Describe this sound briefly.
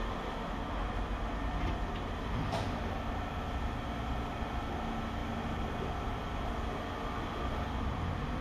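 Scrap metal clanking and knocking as it is handled.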